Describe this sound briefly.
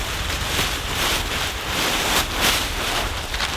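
Crinkling and rustling of a clear plastic groundsheet and tent fabric as a Hilleberg tent is pulled from its bag and spread out, over a low rumble of wind on the microphone.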